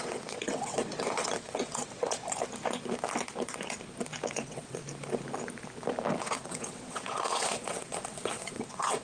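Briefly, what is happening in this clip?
Close-miked biting and chewing of deep-fried Japanese curry bread. Its crisp breadcrumb crust crackles under the teeth.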